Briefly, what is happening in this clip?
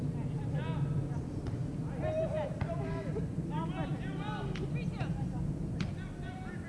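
Players' voices calling and talking on a sand volleyball court, with sharp slaps of hands striking a volleyball several times.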